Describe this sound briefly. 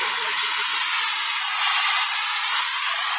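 Radio-controlled model jet's engine running with a steady, high rushing hiss. A phasing sweep rises and falls through it as the model hovers tail-down and moves about close to the ground.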